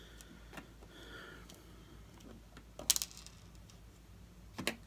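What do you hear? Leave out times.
Small RC truck parts clicking and clinking as they are handled: about five short, sharp clicks spread out, with quiet between them.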